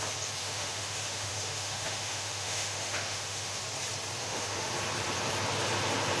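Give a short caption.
Beko front-loading washing machine on its spin cycle.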